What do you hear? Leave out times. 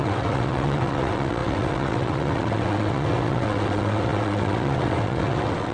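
Berns Air King 20-inch box fan running, a steady hum of motor and air from the blades.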